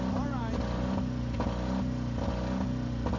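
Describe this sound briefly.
The Model R's two-cylinder, horizontally opposed pony motor is running and cranking the big two-cylinder diesel while oil pressure builds.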